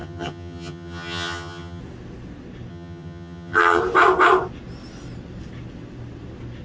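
A dachshund barking three times in quick succession about four seconds in, after a soft rustle.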